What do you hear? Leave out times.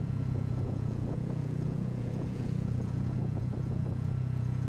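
Motorcycle engine running while riding.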